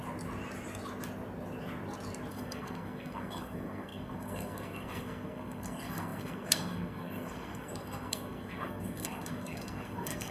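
Small plastic toy building bricks clicking and rattling as they are handled and pressed together, with one sharper click about two-thirds of the way through, over a steady low hum.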